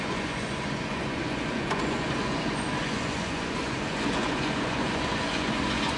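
Freight train of covered hopper cars rolling past a grade crossing: a steady noise of wheels on the rails, heard from inside a car.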